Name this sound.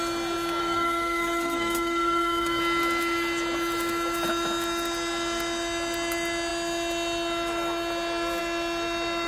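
horn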